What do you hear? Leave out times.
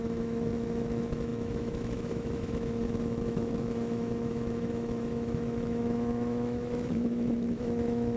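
Suzuki Bandit's inline-four engine pulling steadily at highway speed, with wind rush, and a few brief dips in pitch.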